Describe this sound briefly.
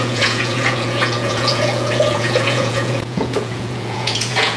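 Wire whisk beating milk into a butter-and-flour roux in a saucepan: sloshing liquid with irregular light clicks of the whisk's wires against the pan, over a steady low hum. This is the milk-and-roux base of a cheese sauce being whisked smooth.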